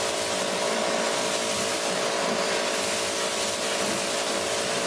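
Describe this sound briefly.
Electric pressure washer running steadily: a motor tone under the hiss of its spray rinsing foam off a car bonnet.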